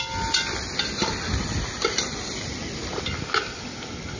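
Goat meat for curry goat sizzling in a pot, the sizzle fading gradually, with five or so sharp metal clinks of a spoon against the pot as it is stirred.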